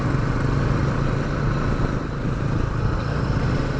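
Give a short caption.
Bajaj Pulsar NS200 motorcycle's single-cylinder engine running at a steady riding speed, with steady wind and road noise over it.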